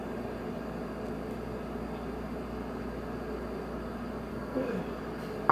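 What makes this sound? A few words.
glass mug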